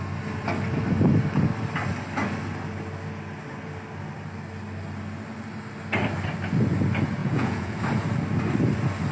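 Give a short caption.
Hitachi hydraulic excavators' diesel engines running steadily under load, with repeated knocks and clanks from the working machines and the palm material they are pushing over.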